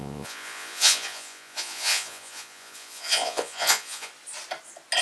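Scattered metallic clinks and knocks of hand tools at a bench vise, a breaker bar and socket being set up and worked to press a wheel stud into a strut mount.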